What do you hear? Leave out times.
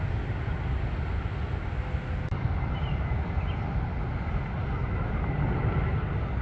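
Steady low rumble.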